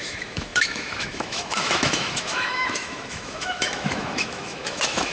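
Badminton rally: several sharp cracks of rackets striking the shuttlecock, a second or more apart, with short squeaks of court shoes and footfalls between the shots, in a large hall.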